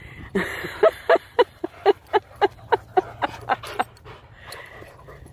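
Dogs panting hard and fast right at the microphone, about four breaths a second, after play-running. The panting stops about four seconds in.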